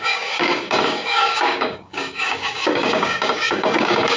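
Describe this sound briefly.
Wooden spatula scraping and rubbing across a nonstick dosa tawa as a crisp masala dosa is loosened and folded, in irregular rasping strokes with short pauses.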